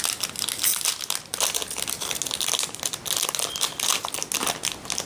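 Foil booster-pack wrapper crinkling as hands handle and crumple it, a continuous run of irregular crackles.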